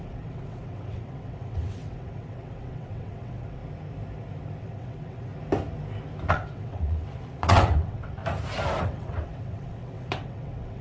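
Cutting and handling a vinyl deco tile with a utility knife and steel ruler: a low steady hum with little else at first, then a few sharp clicks and knocks, the loudest about seven and a half seconds in, a short scraping rustle just after, and a last click near the end.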